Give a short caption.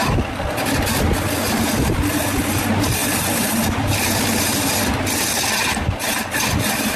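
Wood lathe running while a turning tool cuts the spinning cylindrical blank: a continuous rough scraping of the tool on the wood over the lathe's low hum, broken by many short gaps as the cut comes and goes.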